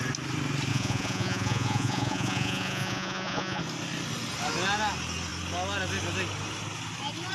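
A motor vehicle's engine running close by with a steady low hum, loudest in the first half and lower in pitch later, with people's voices over it in the second half.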